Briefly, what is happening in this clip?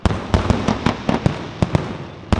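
Fireworks display with aerial shells bursting in rapid succession: a dense run of sharp bangs and booms, with a few brief lulls before it builds again.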